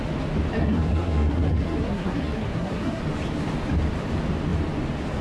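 Low, steady rumble of room and microphone noise with a few soft, dull thumps, and no speech.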